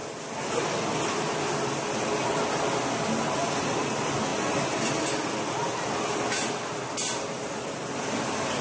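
Loud, steady mechanical noise of industrial machinery while an overhead crane's C-hook carries a steel coil, with two short metallic knocks a little past the middle.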